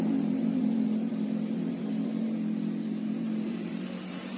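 A motor running with a steady low hum that eases off slightly over a few seconds.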